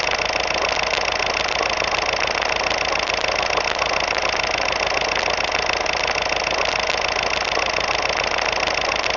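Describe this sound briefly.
Steady whirring hum and hiss with frequent, irregular crackling clicks: the running-projector and film-crackle noise of old silent footage.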